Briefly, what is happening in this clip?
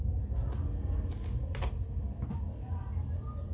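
Hands handling small objects.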